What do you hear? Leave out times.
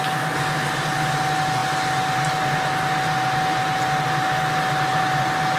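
Strips of dough frying in hot oil in a deep fryer: a steady sizzling hiss over a constant mechanical hum.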